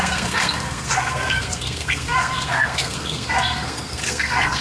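Muscovy ducks and ducklings calling, a short call about once a second.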